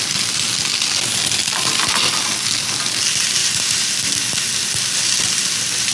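Beaten eggs sizzling softly in melted butter on low heat, a steady hiss dotted with small crackles, while a silicone whisk stirs them in circles, with a few light clicks.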